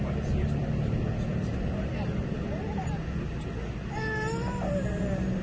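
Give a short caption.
Engine and road rumble heard from inside a moving vehicle.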